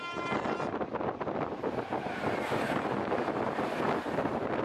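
Express passenger train running at speed, heard from an open coach door: a steady rumble and fine clatter of the wheels on the rails, with wind buffeting the microphone. A high-pitched whine is heard in the first second and then fades out.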